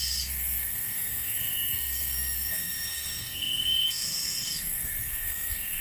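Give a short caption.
Forest insects calling in a steady high chorus.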